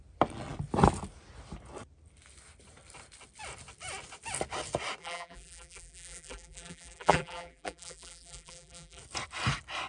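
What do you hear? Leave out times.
Knife cutting and scraping meat in irregular strokes, with some tearing and crunching sounds.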